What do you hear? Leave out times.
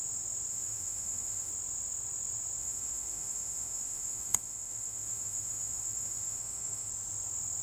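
Steady, high-pitched chorus of insects trilling without a break.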